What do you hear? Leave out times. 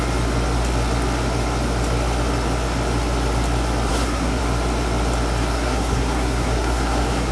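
Steady background hum and hiss that does not change.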